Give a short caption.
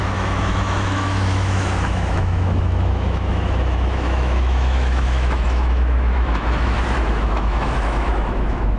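Street traffic: a steady low engine rumble.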